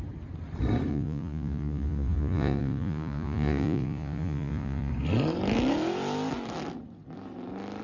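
2016 Dodge Charger's 392 (6.4 L) HEMI V8 through straight-piped dual exhaust: a deep rumble at low revs with a few short swells, then accelerating hard away with the pitch rising steeply from about four and a half seconds in. The sound drops briefly around six and a half seconds in and then climbs again as it keeps pulling.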